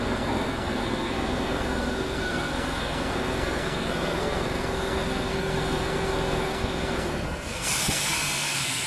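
Factory production machinery running: a loud, steady rumble with a few held tones. About seven and a half seconds in it gives way to a steady high hiss, with a single click just after.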